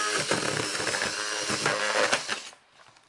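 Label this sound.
oscillating multi-tool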